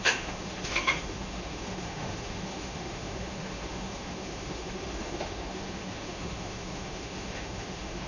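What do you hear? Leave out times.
Commercial kitchen ambience.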